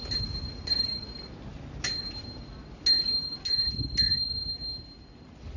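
Small metallic dings, struck seven times at uneven gaps of about half a second to a second. Each strike leaves a high ringing tone that carries on, and the ringing dies away about five seconds in.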